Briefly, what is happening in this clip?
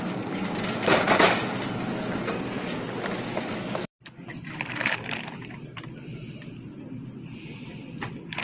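Wire shopping cart rolling over a hard store floor, its wheels and basket rattling.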